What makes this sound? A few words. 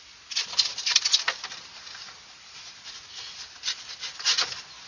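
quail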